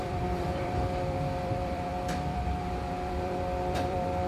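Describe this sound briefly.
Interior running sound of a JR 415 series electric train in a motor car, running at steady speed. The traction motors' whine holds a steady pitch over wheel-and-rail rumble, with a few sharp clicks scattered through.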